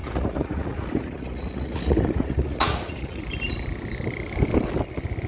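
Street traffic noise with a low, uneven rumble, and one sharp click near the middle.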